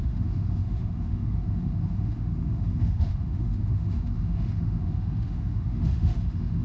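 Car driving at a steady speed, heard from inside the cabin: a low, even rumble of engine and road noise, with a couple of faint clicks about two and a half and five and a half seconds in.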